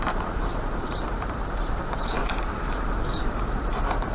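A bird chirping over and over in the background, short high downward notes, with a few light metallic clicks of a steel split key ring and small chain being fitted together by hand, over a steady low hum and hiss.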